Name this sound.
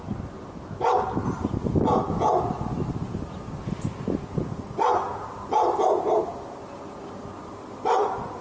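dog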